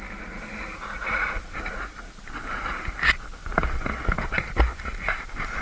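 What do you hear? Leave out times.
Sea kayak being paddled: water splashing and trickling off the paddle blades and lapping along the hull in irregular crackly splashes.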